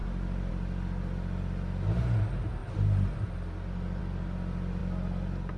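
Exhaust of a 2022 Volkswagen Golf 1.5 eTSI, a turbocharged four-cylinder petrol engine, idling steadily with two short blips of the throttle about two and three seconds in, then settling back to idle.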